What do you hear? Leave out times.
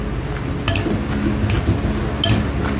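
Metal spoon clinking against a ceramic mixing bowl while a thick chopped banana-heart mixture is stirred.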